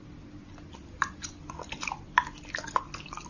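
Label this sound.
chewing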